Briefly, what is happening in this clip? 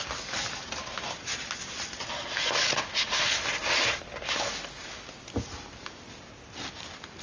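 Vintage paper pages and fabric layers of a handmade junk journal being turned and handled: stop-start rustling and crinkling of paper, with a few sharper flaps as pages and tags are flipped over.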